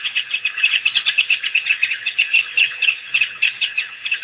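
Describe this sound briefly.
African wild dogs' high-pitched, bird-like twittering calls.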